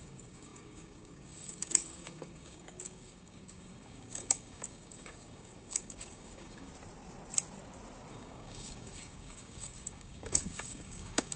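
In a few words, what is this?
scissors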